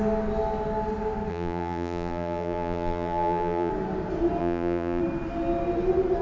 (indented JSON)
{
  "title": "Hof van Busleyden, Mechelen, België - Hof van Busleyden",
  "date": "2019-02-02 15:38:00",
  "description": "[Zoom H4n Pro] Entry hall of the permanent collection in Hof van Busleyden museum.",
  "latitude": "51.03",
  "longitude": "4.48",
  "altitude": "6",
  "timezone": "Europe/Brussels"
}